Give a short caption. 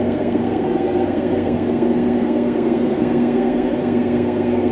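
Steady hiss and hum of a lampworking bench torch burning, with workshop equipment running under it and a few faint ticks.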